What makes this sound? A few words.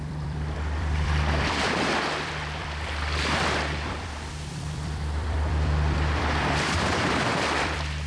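ocean waves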